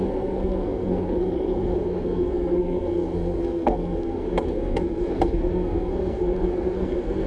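Steady low rumble of a bicycle being ridden on the road, with four short sharp clicks or rattles a little under halfway through.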